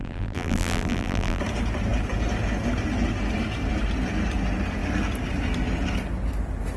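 Large manual lathe running, slowly turning a CAT 777 suspension strut barrel in its steady rest while it is dialed in. There is a steady low hum, with a brighter rattling layer that drops away about six seconds in, and a few sharp clicks near the end.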